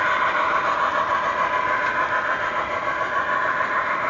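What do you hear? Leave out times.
A model freight train runs steadily along the track.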